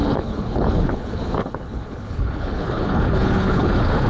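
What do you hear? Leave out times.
Wind buffeting the microphone and tyre and road noise from a moving car, with faint engine hum underneath.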